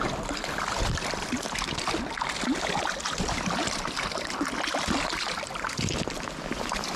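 A hooked trout splashing and thrashing at the surface of shallow water as it is played in to the bank. Quick irregular splashes, with one sharper knock about half a second in.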